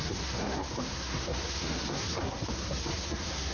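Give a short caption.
Motorboat under way at speed: a steady low engine drone under heavy wind buffeting on the microphone and rushing water.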